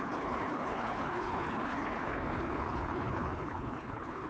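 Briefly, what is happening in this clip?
Steady city traffic noise: a continuous, even rumble of passing vehicles on the street.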